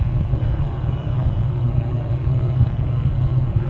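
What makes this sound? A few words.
rumble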